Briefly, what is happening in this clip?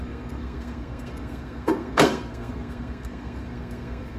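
Scattered knocks and clunks of parts being handled during attachment work on a John Deere 110 garden tractor, about five of them spread out.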